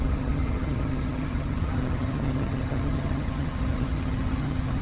Old bus terminal, traffic sound
Binaural recordings, Sony PCM D100+ Soundman OKM II
Yunlin County, Taiwan, February 2018